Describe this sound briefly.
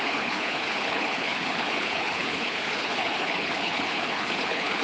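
River water rushing steadily over rocks in small cascades, an even, unbroken rush.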